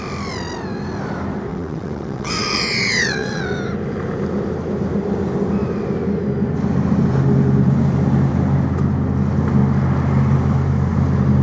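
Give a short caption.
Water and wind noise at the harbour edge.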